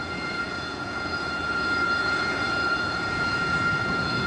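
Harrier jump jet's Pegasus turbofan running on the carrier deck: a steady high whine over the rush of jet exhaust, growing louder over the first two seconds as the jet moves close past.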